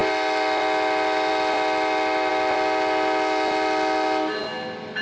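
Locomotive air horn sounding a long, loud blast of several steady notes that stops near the end, followed by wheels clacking over a rail joint.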